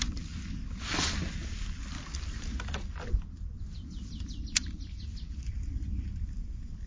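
Wind buffeting the microphone with a steady low rumble, broken by scattered small clicks and a brief hiss about half a second in.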